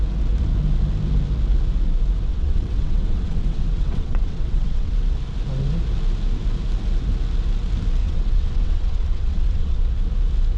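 Car on the move: a steady low engine drone under an even hiss of road and tyre noise, with a single short click about three and a half seconds in.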